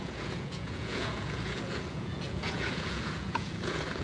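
Wire spider strainer stirring and scooping cimol (tapioca balls) in frying oil in an aluminium pot, with a steady rushing noise underneath. One sharp metallic tap about three and a half seconds in, the strainer knocking the pot.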